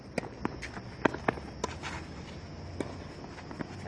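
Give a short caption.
Tennis rally on a clay court: sharp racket-on-ball strikes going back and forth at irregular intervals, with the players' footsteps scuffing on the clay between them.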